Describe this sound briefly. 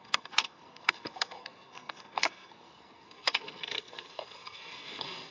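Press-and-pull latches of a Pelican Elite 30-quart hard cooler being popped open and the lid lifted: a series of sharp plastic clicks and knocks.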